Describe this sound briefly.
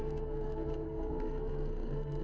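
Takeuchi TL150 compact track loader's diesel engine running steadily while the machine spreads and grades loam with its bucket.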